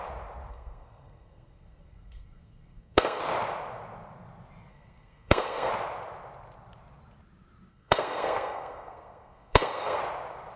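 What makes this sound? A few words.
pistol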